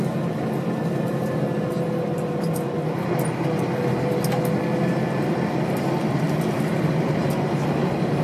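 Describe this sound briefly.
Volvo diesel engine of a 1997 Steyr SL 12 high-floor bus running under way, heard from inside the passenger cabin together with road noise.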